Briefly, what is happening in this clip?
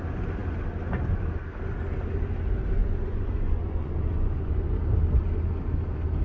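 A car being driven, engine and road noise heard from inside the cabin.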